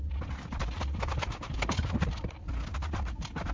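Quick, irregular scraping and tapping strokes of a hand tool working cork wallpaper against the ceiling, over a steady low hum.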